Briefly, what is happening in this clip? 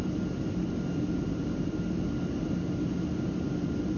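Cabin noise of a Southwest Airlines Boeing 737 in descent, heard inside the cabin beside the engine: a steady rumble of jet engine and airflow with a faint high whine.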